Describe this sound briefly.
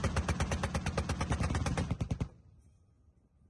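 The fading roar of a rocket launch from a truck-mounted launcher.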